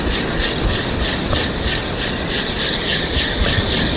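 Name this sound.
fishing reel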